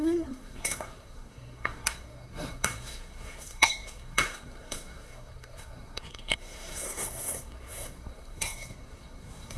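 Metal forks and spoons clinking and scraping against ceramic plates and a bowl in irregular taps as people eat noodles, with a slurp of noodles about six and a half seconds in.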